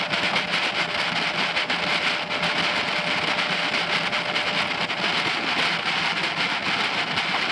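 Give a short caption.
Suzuki DF90ATL four-stroke outboard running steadily at cruising speed, with the rush of water past the canoe's hull and wind on the microphone.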